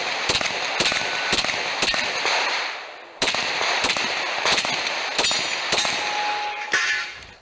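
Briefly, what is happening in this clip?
Semi-automatic gunfire from a USPSA stage run: strings of fast shots, with steel targets clanging and ringing on hits.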